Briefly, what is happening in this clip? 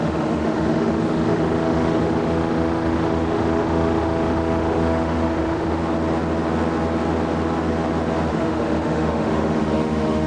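Airboat engine and air propeller running steadily.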